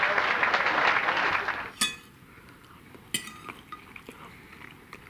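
Applause for about two seconds, cutting off suddenly. Then a metal fork clinks twice against a ceramic dinner plate, about a second and a half apart, each clink ringing briefly.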